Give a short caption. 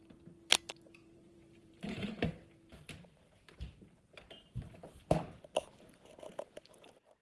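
Handling noise close to the microphone: irregular clicks, knocks and rustling as the camera and papers are moved about.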